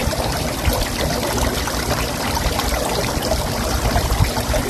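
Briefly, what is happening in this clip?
Tiered garden fountain, water pouring and trickling steadily from the top spout into the bowls below.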